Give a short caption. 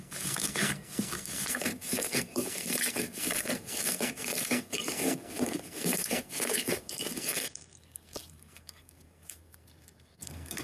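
Slime being pulled apart, squeezed and pressed by hand, giving dense runs of sticky popping and tearing, in several stretches broken by short quiet gaps.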